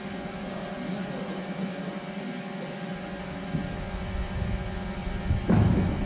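Steady hum of a sports hall, with one loud thud about five and a half seconds in as padded sparring gear drops onto the floor mat.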